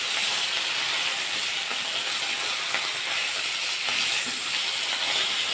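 Parshe fish (Bengal mullet) sizzling as they fry in hot mustard oil in a wok: a steady hiss.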